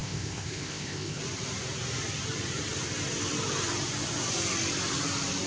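Steady background noise: a low rumble with a hiss, and a faint hum that grows stronger about halfway through.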